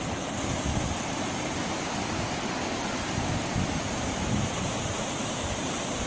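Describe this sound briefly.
Steady rushing roar of whitewater pouring over the rock lip at the top of a waterfall.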